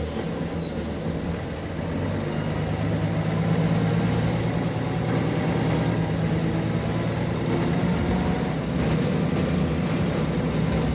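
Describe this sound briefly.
Mercedes-Benz O405GN articulated bus under way, its six-cylinder horizontal diesel engine running with a steady drone over road noise.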